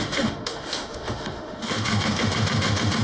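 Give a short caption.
Juki industrial sewing machine stitching canvas binding onto a bag seam in several short runs, the needle mechanism ticking rapidly and stopping between runs as the fabric is repositioned.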